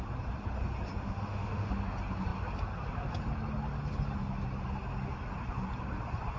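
Steady street traffic noise: a low rumble with the faint hum of car engines.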